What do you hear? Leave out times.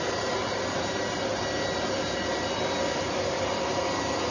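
Steady turbine whine over a constant rushing noise from a parked jet airliner running on the apron.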